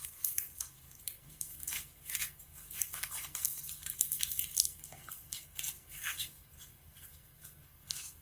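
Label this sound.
slime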